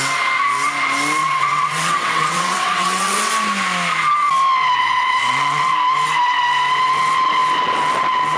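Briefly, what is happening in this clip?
A man's loud voice through a handheld microphone for the first part.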